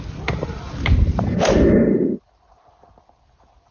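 Footsteps climbing stairs with metal nosings, about two steps a second, with one louder sharp knock about one and a half seconds in. The sound cuts off suddenly before halfway through.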